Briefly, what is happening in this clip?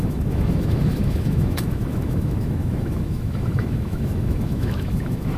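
Low rumbling wind noise on the microphone.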